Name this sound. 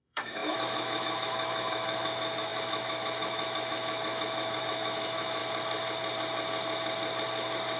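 bandsaw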